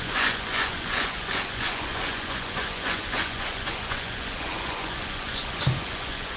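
Paintbrush brushing paint onto a wooden door's glazing bars: faint, scratchy strokes about twice a second that fade out about halfway through. Near the end there is a low bump, louder than the brushing.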